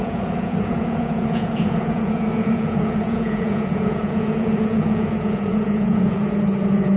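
Copenhagen Metro driverless train running through an underground tunnel, heard from inside the carriage: a steady rumble of wheels and running gear with a faint steady whine over it.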